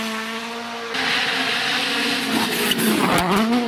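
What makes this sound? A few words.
rally car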